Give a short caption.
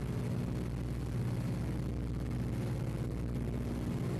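Ford Tri-Motor's radial engines running steadily in cruise flight, heard from inside the cabin: a loud, even, low drone with a slow waver in its tone.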